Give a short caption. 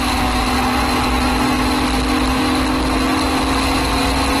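Aston Martin DBR1 tribute race car's engine heard from its open cockpit at speed, the engine note rising and falling with throttle and gear changes, with a flurry of changes late on. Heavy low rumble of wind buffeting the microphone underneath.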